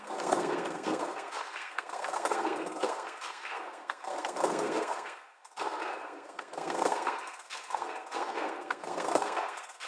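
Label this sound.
sampled loops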